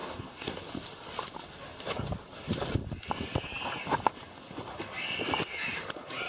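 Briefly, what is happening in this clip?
Someone running through dense bush: footfalls and twigs and branches snapping and brushing past.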